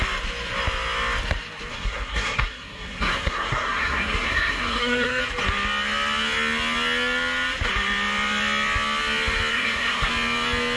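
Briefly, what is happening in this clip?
Metro 6R4 rally car's 3.0-litre V6, heard from inside the cockpit, revving hard and changing up through the gears again and again, each gear a rising pitch cut short by the shift.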